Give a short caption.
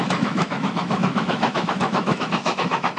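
Two 0-6-0 pannier tank steam locomotives double-heading a passenger train, passing and pulling away with a rapid, steady beat of exhaust chuffs over the run of the train on the rails.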